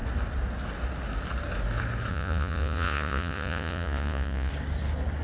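Steady low engine and road rumble of a moving vehicle, with wind noise over it and a brief louder rush about two and a half seconds in.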